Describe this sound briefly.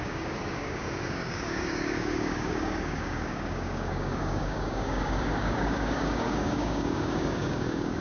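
Jet engines of a Boeing 737 airliner running at low power as it rolls along the runway after landing, heard from a distance.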